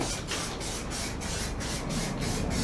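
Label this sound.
spray can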